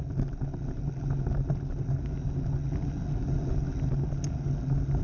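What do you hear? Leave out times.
Mountain bike riding along a dirt trail: knobby tyres rolling over dirt and stones, with scattered clicks and rattles and a steady low hum throughout.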